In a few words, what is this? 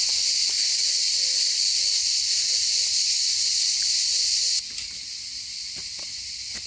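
insects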